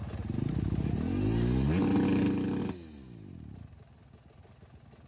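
Dirt bike engine revved once: the pitch climbs over about a second, holds briefly, then the throttle is shut about three seconds in and the engine falls back to a lower idle.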